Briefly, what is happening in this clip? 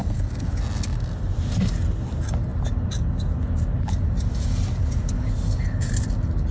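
A car's steady low rumble, heard from inside the cabin.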